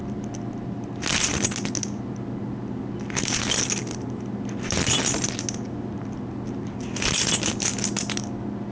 Key Rattle: Metal clanging. Recorded with the WinCret microphone forthe purpose of being used in games.